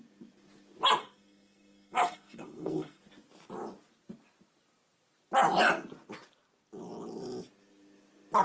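Puppy yapping and growling while it plays: a string of short, sharp yaps a second or so apart, and a longer steady growl about seven seconds in.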